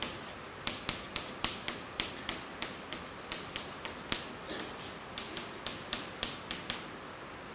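Chalk writing on a chalkboard: a string of sharp taps and clicks, a few a second and irregularly spaced, as each symbol is written.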